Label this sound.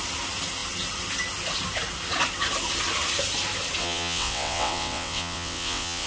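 water tap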